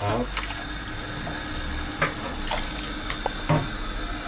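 Pot of boiling water with freshly added rice hissing steadily on the stove, with a few light clicks and knocks of utensils.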